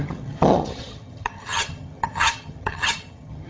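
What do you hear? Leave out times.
Steel knife blade drawn edge-first across a hard block to deliberately dull it before resharpening.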